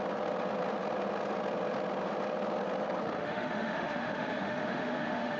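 1K62 screw-cutting lathe running with a steady hum and tone while the tool rough-turns a weld-built-up steel shaft held between centres. A faint higher whine joins about halfway and fades near the end.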